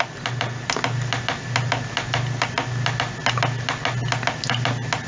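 Rapid light clicking, about four clicks a second, over a faint low hum that pulses about twice a second.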